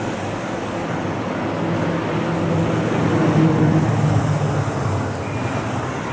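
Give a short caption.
A road vehicle passing.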